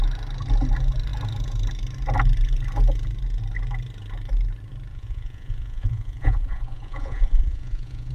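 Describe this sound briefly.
Wind and water noise on a small outrigger canoe at sea: an uneven low rumble throughout.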